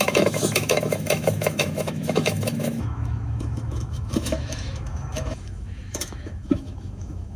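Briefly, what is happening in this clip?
Fuel tank and mounting screws of a Briggs & Stratton 6B-SF small engine being unfastened and worked loose by hand, making rapid metallic clicks and clinks.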